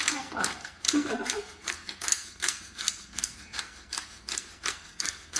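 Black pepper grinder being twisted by hand, giving a quick run of dry clicks, several a second.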